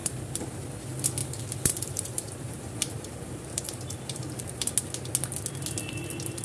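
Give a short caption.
Cumin seeds crackling in hot oil in a kadhai, many sharp irregular pops while they are stirred with a wooden spatula, over a steady low hum.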